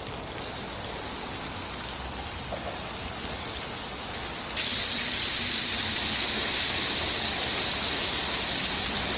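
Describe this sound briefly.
Strips of pork belly sizzling in a griddle pan over a portable butane gas stove, a steady hiss of spitting fat.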